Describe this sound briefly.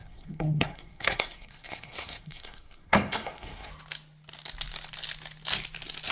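A sealed trading-card box being worked open with a small blade, with sparse small clicks and scrapes.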